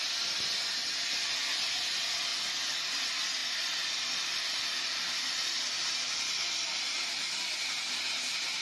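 Plasma torch of a CNC pipe profile cutting machine cutting through a large steel pipe: a steady, loud hiss of the cutting arc without a break.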